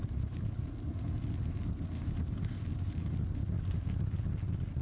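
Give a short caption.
Wind buffeting the microphone of a camera on a moving bicycle, a steady low rumble, with bicycle tyres rolling over a gravel path and occasional small ticks of grit.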